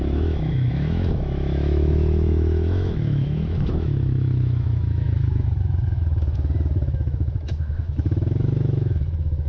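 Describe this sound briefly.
Pit bike engine revving hard and easing off again and again as it is ridden over dirt jumps.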